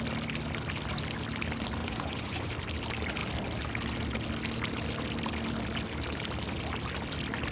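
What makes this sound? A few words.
water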